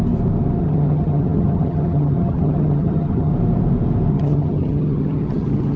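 Airbus A350-1000 cabin noise on descent: a steady low roar of the engines and rushing air, with a faint steady whine over it for the first few seconds.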